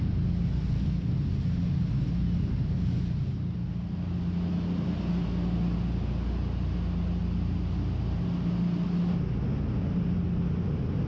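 A high-speed water taxi's engines running steadily at cruising speed: a loud, constant low drone with a steady hum, over the rush of the churning wake.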